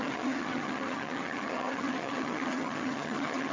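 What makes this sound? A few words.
river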